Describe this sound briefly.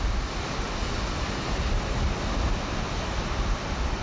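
Ocean surf rolling in and breaking on the beach, a steady wash of waves, with wind buffeting the microphone as a low rumble.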